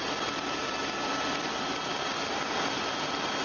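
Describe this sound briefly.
Helicopter in flight heard from inside the cabin: a steady engine and rotor drone with a few faint steady whining tones over it.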